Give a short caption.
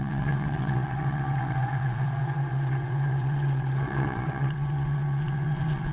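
Mazda MX-5 race car's four-cylinder engine heard from inside the cabin at racing speed, its note rising and falling as the car accelerates, changes gear and slows for corners, over a constant rush of road and wind noise.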